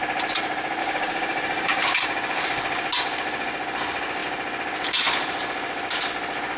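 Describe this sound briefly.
Automatic cold-forging hydraulic press line running.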